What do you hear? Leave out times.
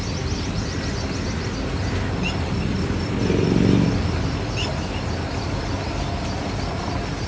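Outdoor ambience.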